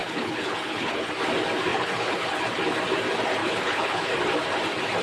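Fast, shallow stream rushing over rocks and a small cascade of white water: a steady, even rush.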